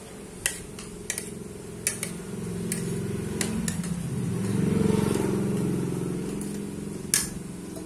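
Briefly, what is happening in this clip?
A metal spoon clinking and scraping against a plate of fried rice.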